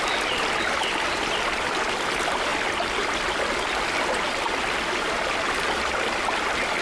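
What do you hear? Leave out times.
Shallow rocky woodland stream flowing steadily over stones, with a few short high chirps.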